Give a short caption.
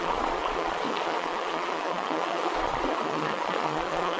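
Creek water running over a rocky gravel bed: a steady rush of flowing water, with a few brief low rumbles.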